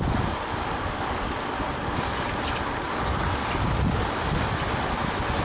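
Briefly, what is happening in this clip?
Wind buffeting the microphone of a bike-mounted camera while the mountain bike rolls along paved road, with a steady low rumble of tyre and road noise.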